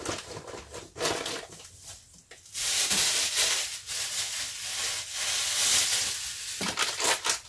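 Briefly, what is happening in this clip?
Plastic bags crinkling and rustling as clothes are handled and packed into a cardboard box.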